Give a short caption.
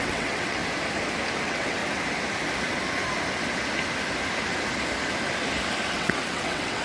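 Mountain stream cascading over rocks, a steady rush of water.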